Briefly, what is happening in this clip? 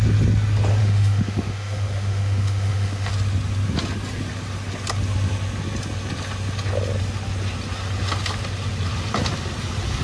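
Diesel engines of earthmoving machines.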